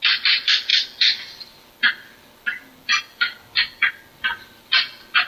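Chalk writing on a blackboard: quick runs of short scratching strokes, about twenty in all, with brief pauses between the runs.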